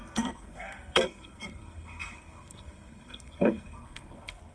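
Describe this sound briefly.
Metal fork and spoon clinking and scraping against a plate while eating: a handful of sharp clinks.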